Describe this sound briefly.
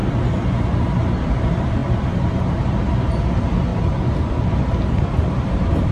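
MBTA subway train running along the track, heard from inside the car.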